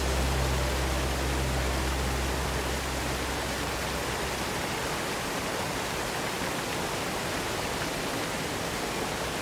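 Steady rushing of a waterfall, an even full hiss of falling water. Low held tones underneath die away about three and a half seconds in.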